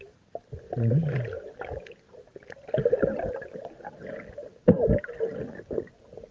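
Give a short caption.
Muffled underwater sound picked up by a submerged camera: irregular gurgling and bubbling of water coming and going in bursts, with a couple of sharp knocks.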